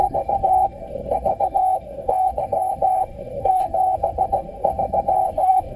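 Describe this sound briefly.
Morse code tones from a Yaesu FT-817D ham transceiver: a received station's dots and dashes over a band of hiss, heard through its narrow CW filter.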